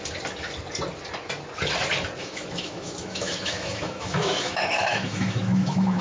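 Tap water running into a stainless-steel sink while a small ceramic cup and dishes are rinsed, with clinks of crockery and cutlery and a few sharper clatters about four and a half seconds in.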